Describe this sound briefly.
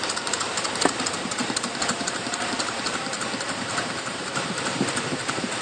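Homemade soda-can Stirling engine running.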